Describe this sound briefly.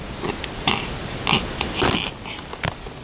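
Small plastic Lego pieces being handled and pressed together: scattered light clicks and rattles.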